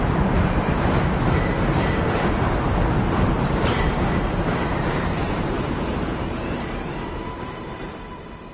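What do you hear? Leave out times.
Bombardier R62A subway train running away along an elevated steel structure.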